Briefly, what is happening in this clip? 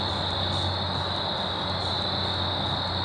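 Insect chorus.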